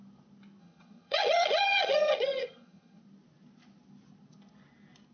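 Young mourning dove calling: a quick run of about six short, arching, pitched notes lasting about a second and a half.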